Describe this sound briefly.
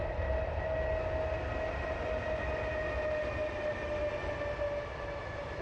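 An EH500 electric locomotive passes at speed with a freight train. A steady whine.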